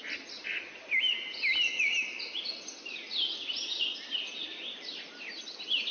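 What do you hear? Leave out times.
Small birds chirping and twittering, many quick overlapping calls in a busy chorus.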